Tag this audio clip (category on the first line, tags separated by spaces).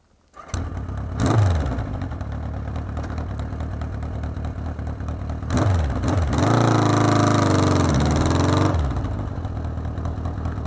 Sound effects > Vehicles
Classic Honda